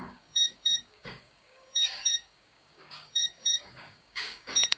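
SOEKS Impulse EMF indicator sounding its over-limit alarm: pairs of short high beeps, about one pair every second and a half, warning that the electric field from a plugged-in phone charger exceeds the permitted norm. Brief rustling noises fall between the beeps.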